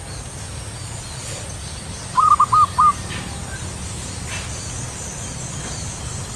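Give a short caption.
Zebra dove (perkutut) cooing.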